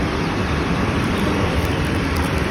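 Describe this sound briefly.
Steady low rumble of street traffic.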